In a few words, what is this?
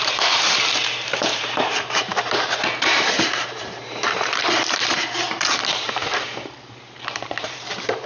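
plastic wrap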